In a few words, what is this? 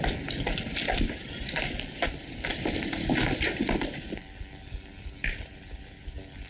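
footsteps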